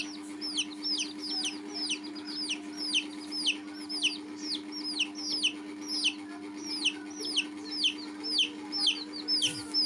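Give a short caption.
Baby chicks peeping.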